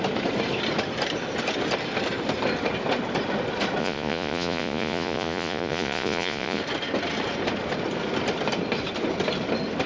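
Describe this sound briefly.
Narrow-gauge freight cars rolling past close by: a steady rumble and rattle, thick with quick wheel clicks.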